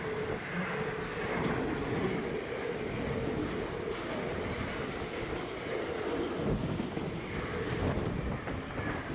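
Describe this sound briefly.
Container wagons of a freight train rolling past close by: a steady, loud rumble of wheels on rail with irregular clatter and a wavering metallic whine from the wheels.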